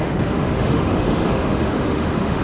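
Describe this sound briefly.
Ocean surf washing up on a sandy beach, with wind buffeting the microphone as a steady low rumble.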